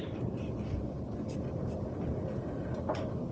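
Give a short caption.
Wooden pencil scratching on paper as lines are drawn, in short faint strokes.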